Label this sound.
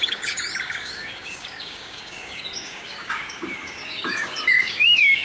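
river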